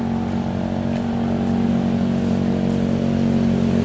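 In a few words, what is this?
engine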